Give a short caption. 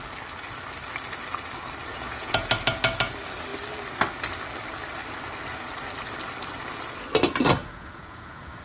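Aubergine and tomato curry sizzling in a pot while it is stirred with a spoon.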